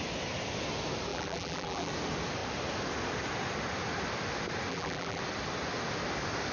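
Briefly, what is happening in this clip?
Steady rushing of the tall Velo de Novia waterfall at El Chiflón, a continuous even noise with no breaks.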